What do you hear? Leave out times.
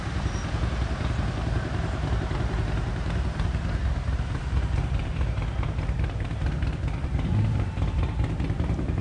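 Pagani Huayra's twin-turbo V12 running at low revs in slow street traffic.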